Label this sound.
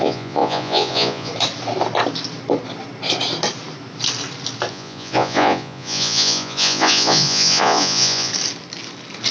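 plastic bag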